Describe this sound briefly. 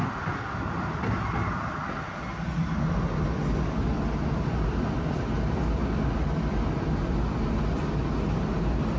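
Tokyo Metro Ginza Line 1000-series subway train running, heard from inside the car.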